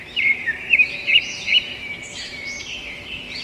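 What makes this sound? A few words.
birds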